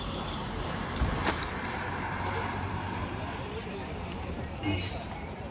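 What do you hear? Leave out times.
Diesel engine of an old red MSRTC ordinary bus running as the bus drives past close by.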